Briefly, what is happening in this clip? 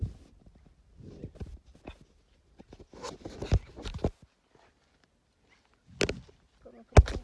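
Rustling and scuffing as a rope purse net is handled at a rabbit burrow, with footsteps on dry dirt and a few sharp knocks.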